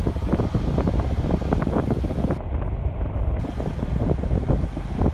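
Wind buffeting the microphone on the deck of a moving passenger ferry, over a steady low rumble from the ferry's engines.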